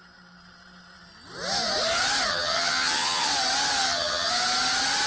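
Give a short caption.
FPV quadcopter's brushless motors and propellers.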